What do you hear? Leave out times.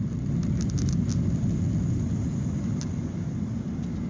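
Jet airliner cabin noise during touchdown and the landing roll: a steady low rumble of wheels on the runway and engines, with scattered clicks and rattles.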